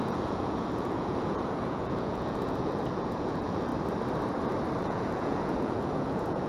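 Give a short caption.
Steady rushing noise of ocean surf breaking on a sandy beach, with no distinct sounds standing out.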